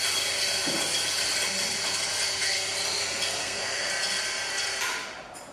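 Carlton Kohi KH-800 electric coffee grinder running and grinding a few coffee beans to flush out old grounds after the grind setting was changed to medium. A steady whining grind that winds down and stops about five seconds in, followed by a short knock.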